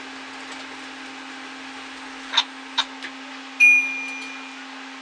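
Steady electric hum of a ride-on miniature train's drive as it rolls slowly. Two sharp clicks come about two seconds in. Just after them a single high beep, the loudest sound, starts sharply and fades over about a second.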